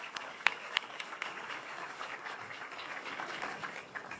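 Audience applauding, with two sharper, louder claps close by about half a second in; the applause dies away near the end.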